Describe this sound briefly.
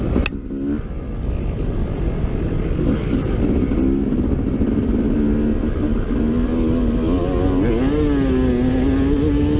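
A 1995 Honda CRE 250 two-stroke enduro motorcycle being ridden, its engine revving up and down as the rider works the throttle, the pitch rising and falling throughout.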